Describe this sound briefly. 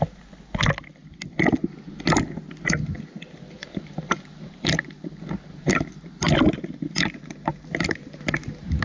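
Lake water sloshing and splashing at the surface as a sand scoop is worked through shallow water.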